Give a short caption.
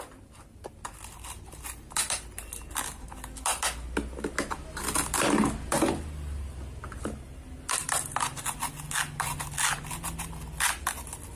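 Toy cut-fruit pieces and a wooden toy knife being handled: hard wooden and plastic pieces clicking, tapping and knocking together in irregular clusters of sharp taps, with a few louder knocks.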